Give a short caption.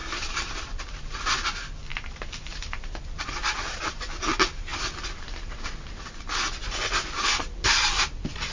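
Irregular scratching and rustling of hands handling a skinned fish on a styrofoam board, wiping the inside of the skin with a tissue.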